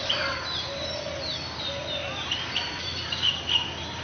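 Several birds calling: many short high chirps and whistled slides, some falling in pitch, over lower repeated notes, with a steady low background rumble.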